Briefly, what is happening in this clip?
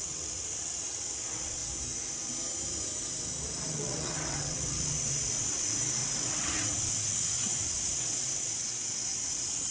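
Outdoor ambience: a steady high-pitched hiss over a low rumble.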